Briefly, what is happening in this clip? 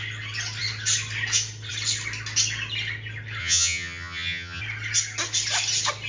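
Small caged parrots, lovebirds among them, keep up rapid shrill squawking and chattering without pause, over a steady low hum.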